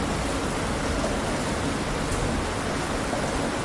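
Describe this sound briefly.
Steady rain falling, an even dense hiss, with a few single drops standing out as sharp ticks.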